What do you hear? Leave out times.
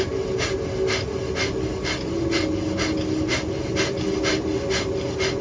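Breath of fire.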